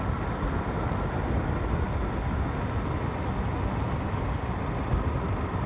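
Steady wind rush buffeting the microphone, with road noise from a vehicle cruising along a highway.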